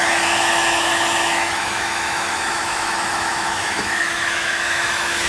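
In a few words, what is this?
blower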